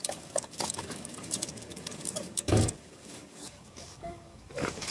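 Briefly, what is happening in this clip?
Socket ratchet clicking in short runs as it turns a plug on a manual gearbox casing.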